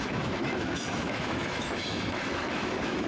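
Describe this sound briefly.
A long freight train of open-top wagons rolling past at steady speed: a continuous rumble of steel wheels on rail, broken by irregular clicking and clatter as the wheels cross rail joints.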